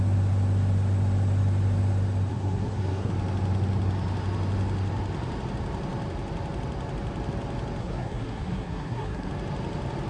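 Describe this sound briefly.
Highway cruising noise heard from inside the cab of a Ram 5500 diesel truck: a steady rumble of engine and tyres.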